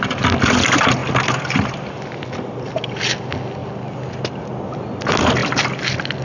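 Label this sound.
handling noise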